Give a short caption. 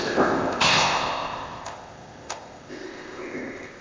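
Buttons pressed on a Schindler destination-dispatch lift keypad, giving a handful of sharp clicks and taps.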